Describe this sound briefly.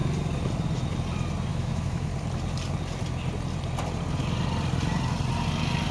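Small motorcycle engines idling and riding across a railway level crossing, running steadily the whole time.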